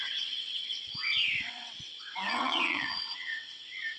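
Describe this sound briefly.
A woman and a young girl giving mock tiger roars with their mouths wide open.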